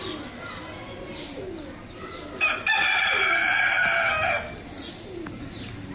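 A loud, drawn-out bird call lasting about two seconds, starting about two and a half seconds in, over softer repeated bird calls in the background.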